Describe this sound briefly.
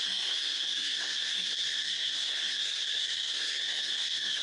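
Steady, high-pitched chorus of insects running without a break.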